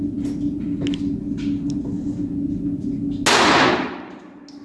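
A single pistol shot about three and a half seconds in, echoing off the walls of an indoor range.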